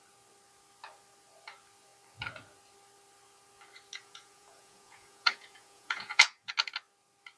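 Light clicks and taps of small parts and a marker being handled against a plastic tape-measure case, scattered, with a quick run of louder clicks about six to seven seconds in.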